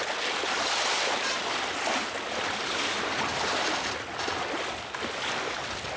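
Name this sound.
boat hull water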